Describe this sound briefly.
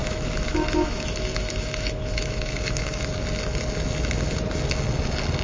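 Stick-welding arc from a Marula MMA 200 mini inverter welder burning a 3.2 mm electrode along a steel plate. The arc runs steadily without breaking.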